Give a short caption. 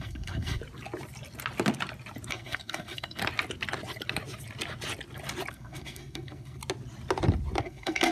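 Plastic water bottle crackling and clicking as an American Bulldog chews and licks at it to drink, with wet mouth sounds.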